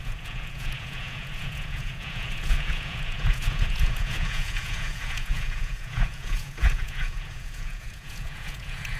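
Wooden sledge runners hissing and scraping over packed snow on a fast descent, with wind rumbling on the microphone and a few bumps about two and a half and six and a half seconds in.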